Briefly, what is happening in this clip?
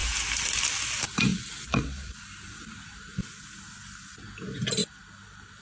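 Plant-based steak sizzling as it sears in hot, bubbling fat in a frying pan, with scattered sharp crackles.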